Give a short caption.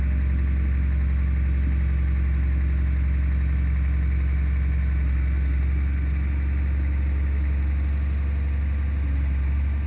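Diesel engine of a Komatsu D58P crawler bulldozer running with a steady, loud low hum.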